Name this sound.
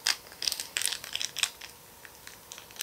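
plastic packet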